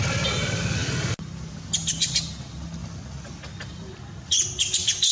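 Steady low rumble of road traffic that cuts off abruptly under one and a half seconds in. A quieter background follows, broken by two clusters of short, sharp, high chirps.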